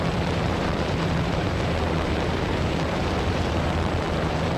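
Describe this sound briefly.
Walkera QR X350 Pro quadcopter's four brushless motors and propellers running in flight, heard from the camera carried on the drone itself: a loud, steady buzzing drone.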